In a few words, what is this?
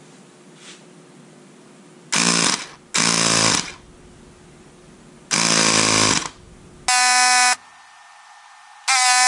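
air compressor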